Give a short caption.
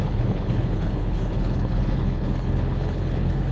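Semi-truck's diesel engine running steadily while driving down the road, with a low drone and road noise.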